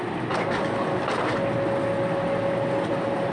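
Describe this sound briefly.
Steady mechanical rumbling noise with scattered light clicks.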